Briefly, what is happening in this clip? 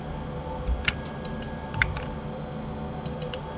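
Computer mouse and keyboard clicks while working in 3D software: a scattering of sharp single clicks and quick pairs over faint steady background noise.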